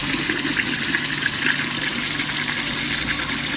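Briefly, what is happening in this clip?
Rice washer discharging a stream of water and rice from its outlet pipe into a stainless steel hopper: a steady pouring, splashing rush, with a faint steady low hum underneath.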